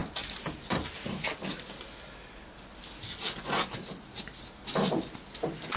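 Scattered light knocks, scrapes and rubs as a blue plastic water pipe is handled and pushed down into a trench.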